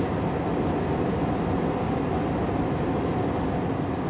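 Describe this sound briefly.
Airbus A320's jet engines running at takeoff thrust, a steady rumble heard from the cabin over the wing through the takeoff roll and climb-out.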